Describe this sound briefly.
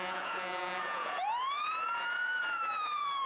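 Fire truck sirens wailing several times as the engines pass. Each wail winds up quickly and slides slowly back down. Short blasts of steady horn tones sound in between.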